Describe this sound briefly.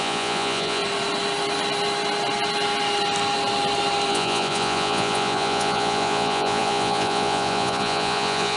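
Bosch electric meat grinder's motor running steadily with a constant whine as it grinds watermelon through the cutting plate. The whine dips slightly in pitch late on.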